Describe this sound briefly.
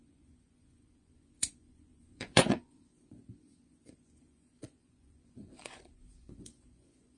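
Scattered faint, sharp clicks and taps from hands working crochet thread and elastic on a plastic jar.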